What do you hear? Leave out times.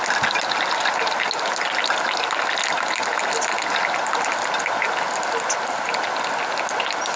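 Hot water poured in a thin stream from a small kettle into a pour-over coffee dripper, trickling and spattering onto the coffee grounds.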